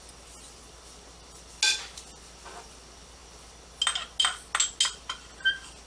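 Metal knife clinking and scraping against a cup and a mixing bowl while getting peanut butter out: one sharp clink about one and a half seconds in, then a quick run of short ringing clinks between about three and a half and five and a half seconds in.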